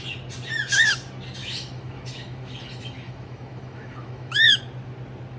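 Cockatiels calling: two short, loud squawks, each rising then falling in pitch, about half a second in and again about four and a half seconds in, with soft scratchy chatter between them while one bird preens the other's head.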